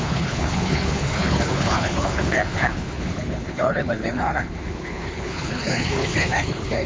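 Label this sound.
tractor engine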